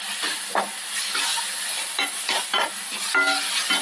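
Wooden spatula stirring and scraping a thick onion-tomato masala around a non-stick pan, which sizzles steadily as it fries on medium heat. Irregular scrapes and knocks against the pan come about every half second, a few of them ringing briefly.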